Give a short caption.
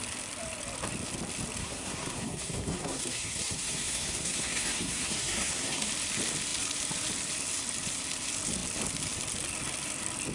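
Steady, continuous noise of a bicycle ride, with air rushing and fluttering over the microphone.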